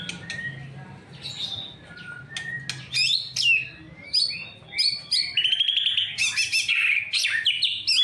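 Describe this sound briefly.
White-rumped shama singing loudly.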